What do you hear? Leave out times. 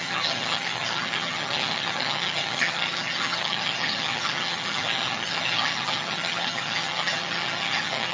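Aquarium filter running: a steady trickle and splash of water with a low hum underneath.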